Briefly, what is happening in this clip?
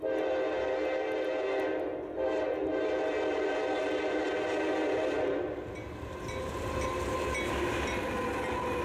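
Freight locomotive air horn blowing several chord blasts.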